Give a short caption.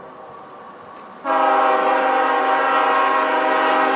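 Amtrak Downeaster passenger train on the rails.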